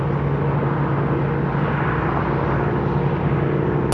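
Steady drone of a car driving at speed, heard from inside the cabin: road and engine noise with a low, even hum.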